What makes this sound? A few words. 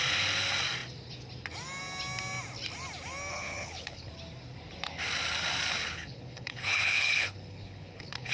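toy truck motor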